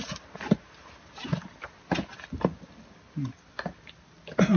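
Quad roller skates clattering on a concrete floor: uneven knocks and rolls of the wheels as a beginner takes short, unsteady strides.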